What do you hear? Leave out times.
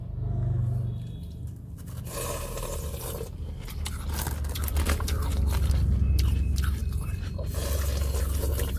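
Shaved ice being bitten and chewed, with irregular crunching and scraping, over a steady low hum.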